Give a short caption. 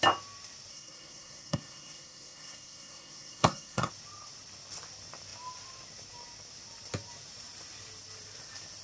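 A metal ladle clinking against a stainless steel stockpot while foam is skimmed off simmering beef broth.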